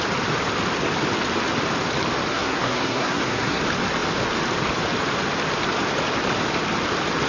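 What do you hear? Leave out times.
Shallow mountain river rushing and churning over boulders in a small rapid, a steady, even rush of water.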